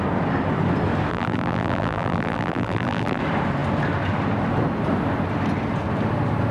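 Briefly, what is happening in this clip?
Diesel engines of demolition excavators, a high-reach machine among them, running steadily. Over them, concrete and rubble crunch and clatter as the machines break and drop debris.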